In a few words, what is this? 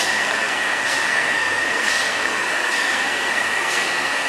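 whine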